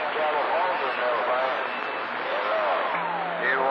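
Voices on CB radio channel 28, coming in by long-distance skip through the receiver's speaker over a steady bed of static hiss. The talk runs on with little that can be made out, and some rising, warbling sweeps near the end.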